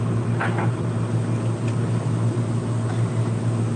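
Steady low hum of indoor background noise, with a brief faint sound about half a second in.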